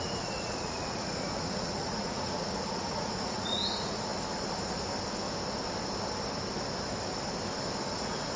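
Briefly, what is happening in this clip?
Steady high-pitched insect chorus.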